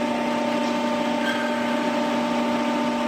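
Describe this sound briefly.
Hydraulic power unit of a 60-ton Accurpress CNC hydraulic press brake running steadily, a constant hum with a whine, as the machine sits powered up during back-gauge calibration.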